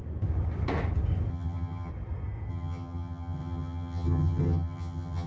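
Steady low machinery rumble, with a sharp knock about half a second in and a dull thump near the end.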